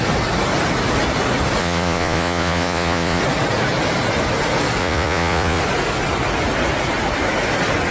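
Fast-flowing floodwater rushing through a street, a steady, unbroken noise of moving water.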